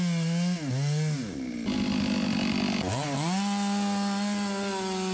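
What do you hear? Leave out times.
Stihl two-stroke chainsaw cutting mahogany, running at high revs with its pitch sagging as the chain loads up in the cut and climbing again as it frees, with several sudden jumps in pitch and loudness.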